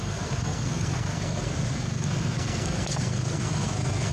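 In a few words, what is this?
ambient noise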